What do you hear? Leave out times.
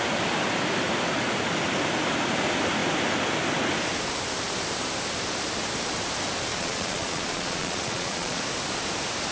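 White water rushing steadily over river cascades and a waterfall.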